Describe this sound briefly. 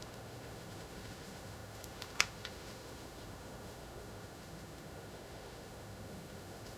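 Clear slime full of Orbeez water beads being squeezed and kneaded by hand.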